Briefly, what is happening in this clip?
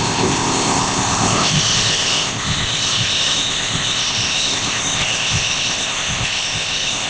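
Hardinge CNC lathe starting a thread-cutting pass.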